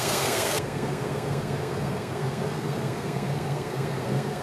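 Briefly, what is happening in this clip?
Waterfall and rushing stream water making a steady, loud hiss.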